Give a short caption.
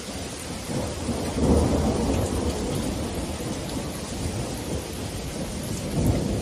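Thunder from lightning strikes about 10 km away.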